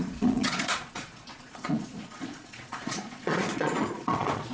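Metal utensils and stainless steel bowls clinking and scraping against each other, with a few sharp clinks, the loudest about half a second in, among softer irregular knocks.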